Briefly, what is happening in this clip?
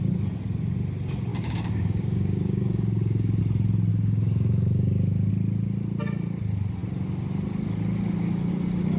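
Heavy trucks' diesel engines running as the trucks move past close by, one after another, over steady street traffic noise.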